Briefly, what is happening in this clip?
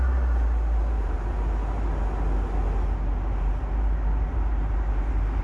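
Inside the cabin of a Volvo 940 turbo on the move: the turbocharged four-cylinder engine and the road make a steady low drone.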